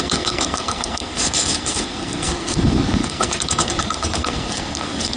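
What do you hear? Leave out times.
Gloved hands rubbing and brushing along a rotten pine log, with small crackles and scratches from crumbling wood and bark. It comes in bouts.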